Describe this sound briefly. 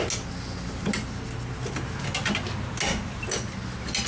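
Steel drum-brake hardware being worked with a brake spring tool: scattered sharp metal clinks and clicks of the tool, springs and adjuster arm against the brake shoes and backing plate.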